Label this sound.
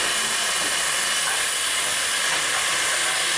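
steam locomotive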